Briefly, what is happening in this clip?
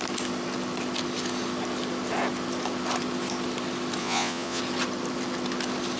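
Trading card pack being opened by hand.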